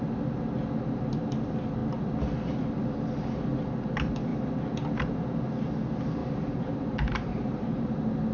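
Computer keyboard keys and mouse buttons clicked a few times, several in quick pairs, over a steady low hum of computer or room noise.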